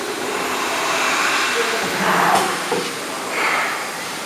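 Compressed-air hiss around a CNC wood router's spindle head, swelling in the middle, with two short louder blasts of air near the middle and toward the end. A faint rising whine begins near the end.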